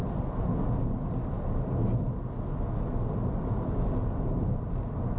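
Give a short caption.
Ford Fiesta ST driving along at speed: a steady, unbroken engine and road rumble.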